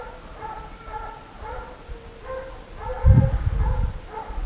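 Fox-hunting scent hounds baying over and over while running a fox's trail, short repeated calls. A low rumble, loudest a little after halfway, runs beneath them.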